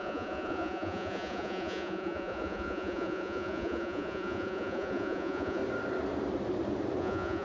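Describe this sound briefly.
Jubilee Line 1996 Tube Stock train heard from inside the carriage, running through the tunnel: a steady motor whine with tones that drift slowly down over wheel and track noise.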